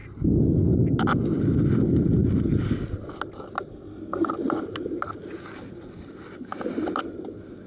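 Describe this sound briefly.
Handling noise close to the microphone: scattered clicks and knocks.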